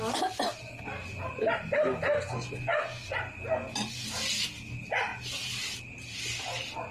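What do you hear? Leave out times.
Close-up eating sounds: chewing and wet mouth smacking as rice and meat are eaten by hand, in short irregular bursts.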